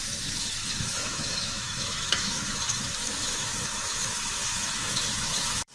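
Sliced red onions sizzling in hot oil in an aluminium pot, stirred with a wooden spoon at first: a steady frying hiss with a few faint scrapes, as the onions soften and lose their rawness. The sound cuts out abruptly for a moment near the end.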